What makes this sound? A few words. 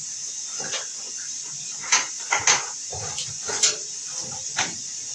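electrical cable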